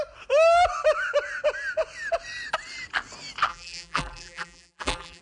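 A long, high-pitched vocal cry trails off at the start. Then a person laughs in a quick run of short, high 'ha-ha' bursts, about four a second, for roughly two seconds, and scattered sharp clicks follow.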